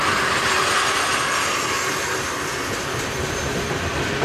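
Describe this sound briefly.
Freight train cars rolling by, their wheels clattering steadily on the rails.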